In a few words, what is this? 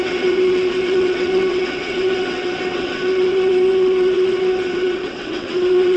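steam whistle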